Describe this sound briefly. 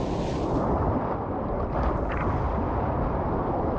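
Wind buffeting the kayak-mounted camera's microphone in a steady low rumble, over surf washing around the kayak's hull as it is pushed into the shore break.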